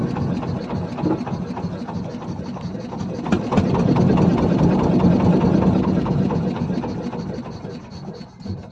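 Fishing boat's engine running steadily as the boat moves through the harbour, with a single sharp click about three and a half seconds in. The sound fades out over the last few seconds.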